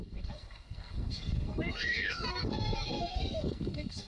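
Young grey seal calling from its transport cage as it is carried, one bleating wail about halfway through that rises and falls, trailing off lower, over the knocking of the cage being handled.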